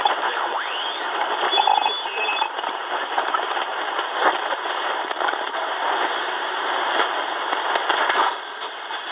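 Static hiss from a Hitachi Hi-Phonic WH-888R portable radio's speaker on the shortwave band, with no station clearly coming through. A thin whistle rises in pitch just over half a second in.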